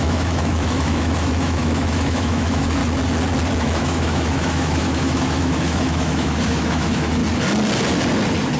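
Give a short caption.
The 427 V8 of a 1970 Chevy Nova drag car, topped with two four-barrel carburetors, idling steadily.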